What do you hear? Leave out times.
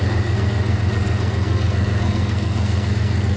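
A GE ES44AC diesel locomotive's 12-cylinder engine throttles up under load as it slowly pulls its train.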